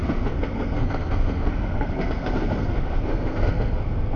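CSX double-stack container freight train rolling past, a steady rumble of its wagons with wheels clicking over the rail joints.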